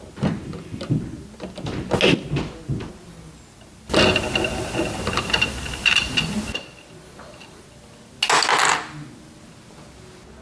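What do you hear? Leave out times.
Plastic Lego parts being handled and moved: scattered light clicks and rattles.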